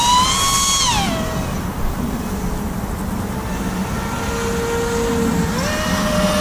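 Electric flying wing's brushless motor (T-Motor F80 2500 KV) and three-bladed prop whining as it flies overhead. The pitch rises, then drops about a second in, stays lower and fainter through the middle, and climbs again near the end.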